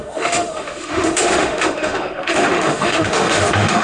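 L&T-Komatsu hydraulic excavator digging into a heap of soil: its engine runs under a dense, irregular run of scraping, crunching and knocking from the bucket, louder from about halfway through.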